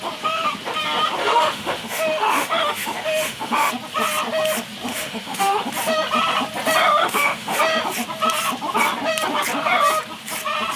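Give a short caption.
Chickens clucking in short, repeated calls.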